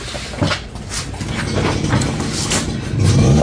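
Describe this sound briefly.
Rustling and crinkling of a fabric air mattress and its plastic wrapping as they are unfolded and spread out by hand, with scattered sharp handling clicks.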